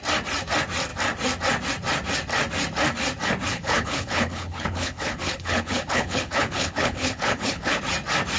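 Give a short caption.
Tekiro folding saw cutting through a wooden board by hand, its coarse teeth rasping on each push-pull stroke.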